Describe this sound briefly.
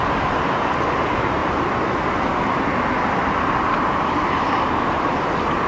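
Steady, even rumble of a distant Hitachi Zaxis 870 excavator's diesel engine working.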